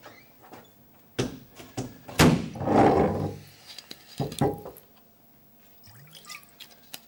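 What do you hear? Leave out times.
Scattered knocks and clicks.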